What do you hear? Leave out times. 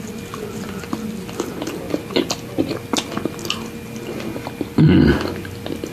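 Close-up eating sounds of fried chicken: small wet clicks and soft crunches of chewing and picking crispy skin and meat off the bone.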